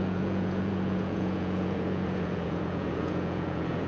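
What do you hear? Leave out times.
Steady wind and street-traffic noise heard while riding a motorbike through the city.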